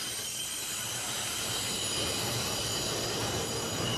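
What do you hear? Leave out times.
Intermodal freight train's cars rolling past close by, a steady rumble of wheels on rail with high-pitched squealing from the wheels.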